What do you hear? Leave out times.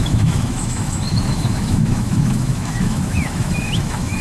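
Thunder rumbling in several long rolls over steady rain.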